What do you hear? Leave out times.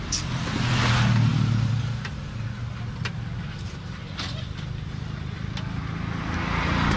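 Motor vehicle noise: a steady low engine hum, with two swells that rise and fall away.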